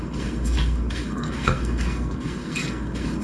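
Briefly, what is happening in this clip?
Silicone spatula stirring dry rolled oats and cocoa powder in a glass mixing bowl: soft, repeated rustling scrapes with a few light clicks against the glass.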